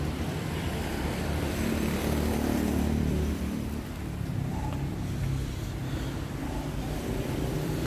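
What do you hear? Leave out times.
Motor vehicles and road traffic.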